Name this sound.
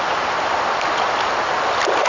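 fish splashing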